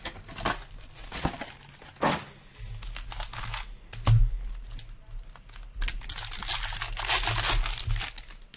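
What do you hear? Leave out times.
Foil hockey-card packs being torn open by hand, with wrappers crinkling in several spells and a few sharp taps and clicks in between.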